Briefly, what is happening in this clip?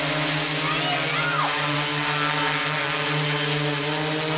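Large 3D-printed quadcopter in flight, its four Emax MT3515 brushless motors spinning 15-inch carbon propellers.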